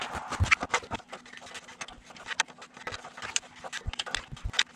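Scattered small metallic clicks and taps of an Allen wrench working at a stubborn bolt on a Cummins diesel engine, with a faint steady hum starting about a second in.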